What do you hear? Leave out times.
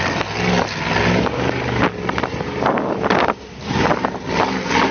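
Off-road race car engine revving up and down in bursts as it crawls over rocks, with rough gusts of wind buffeting the microphone.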